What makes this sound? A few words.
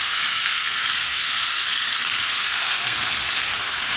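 frying food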